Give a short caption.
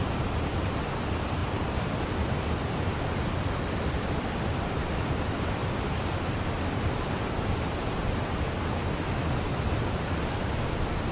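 Steady pink noise: an even, unchanging rushing hiss spread across all pitches, the masking bed of a subliminal audio track.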